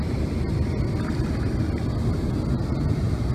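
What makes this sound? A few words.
dam water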